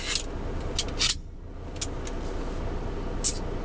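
Steady low hum of an idling truck heard inside the cab, with a few short clicks and rattles from a hand staple gun being handled, near the start, about a second in and again near the end.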